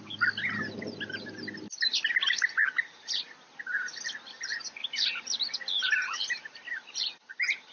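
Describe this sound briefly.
European bee-eaters calling in a colony: many short calls repeated in quick succession and overlapping.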